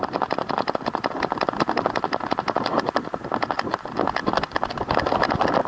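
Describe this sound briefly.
Rapid, uneven clicking and rattling from a corgi on the move with a camera strapped to its harness, a tap with every stride.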